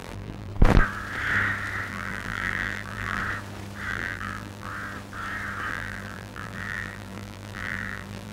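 Crows cawing, a run of about nine caws roughly one a second, after a sharp, loud double pop about half a second in.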